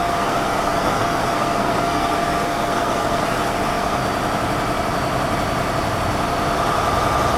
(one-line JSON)
{"title": "Flughafenstraße, Lemwerder, Germany - Old marine diesel engine", "date": "2018-01-23 19:59:00", "description": "40-year old marine diesel engine, recorded in engine room at different regimes\nVieux moteur diesel marine", "latitude": "53.16", "longitude": "8.62", "altitude": "2", "timezone": "GMT+1"}